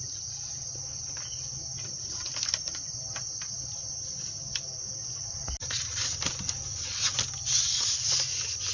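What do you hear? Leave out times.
Steady high-pitched insect chirring.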